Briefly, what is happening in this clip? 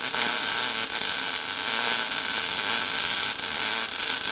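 MIG welding arc on steel tube, crackling steadily.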